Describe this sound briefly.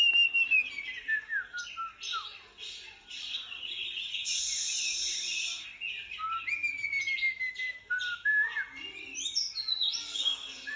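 Birdsong.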